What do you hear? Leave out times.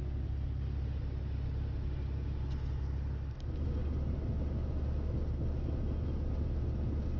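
Semi-truck diesel engine droning steadily, heard inside the cab while driving.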